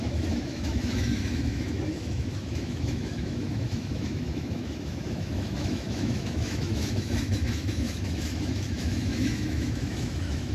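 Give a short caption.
Charminar Express passenger coaches rolling past along a platform: a steady low rumble of wheels on rails, with occasional faint clicks over the rail joints.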